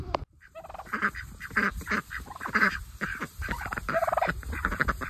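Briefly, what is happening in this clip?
A group of ducks quacking, with many short calls overlapping in quick succession.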